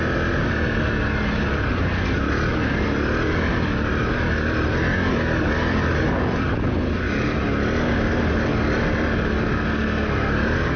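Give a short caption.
Can-Am Renegade ATV engine running steadily while the quad rides along a sandy trail.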